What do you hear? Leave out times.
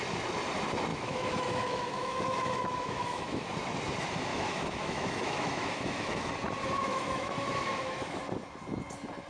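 Green Indian Railways EMU local train passing close by at speed, its wheels clattering steadily over the rail joints. Brief squealing tones rise and fade several times over the clatter.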